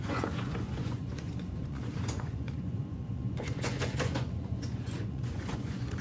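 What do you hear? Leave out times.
Industrial sewing machine stitching in several short bursts of rapid needle strikes, with a low steady hum between them.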